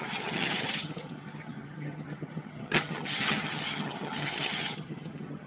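Pop-jet fountain jets spraying up from the paving: a hiss of spray that dies away about half a second in, then a sharp pop about two and a half seconds in as the jets fire again and spray for about two seconds before cutting off.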